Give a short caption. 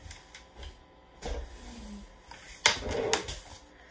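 Light handling sounds on a countertop: a small cardboard box of labels and a pen being picked up and handled.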